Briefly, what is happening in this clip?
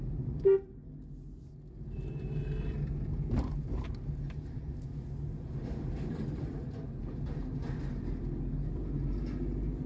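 Steady road and engine rumble of a vehicle driving on the road.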